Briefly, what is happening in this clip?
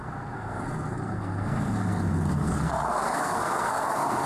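A Subaru Impreza rally car's flat-four engine approaches under power.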